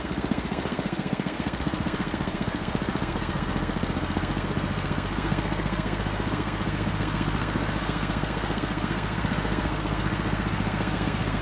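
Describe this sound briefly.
An engine idling.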